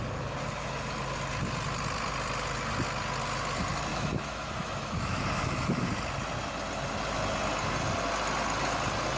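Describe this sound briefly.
A John Deere 4840 tractor's 7.6-litre six-cylinder turbo diesel runs steadily as the tractor drives slowly past.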